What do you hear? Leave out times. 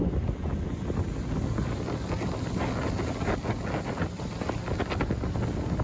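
Wind buffeting the microphone over the steady engine of a rigid inflatable boat under way.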